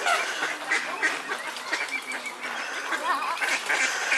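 Water splashing as a red deer stag wades through lily pads, with a few sharp splashes in the first second, while waterfowl call repeatedly around the lake.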